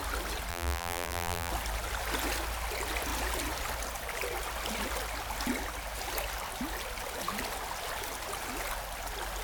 Houx, France - Voise river
The small Voise river in the quiet village of Houx.